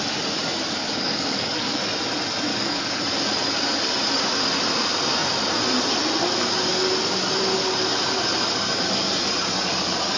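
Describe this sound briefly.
Five G scale live steam locomotives running coupled together, a steady hiss of steam over the working of the engines.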